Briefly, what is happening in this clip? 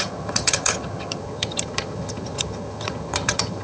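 Small neodymium magnetic balls clicking and snapping against each other as fingers press them into a cube, in scattered sharp clicks of uneven loudness.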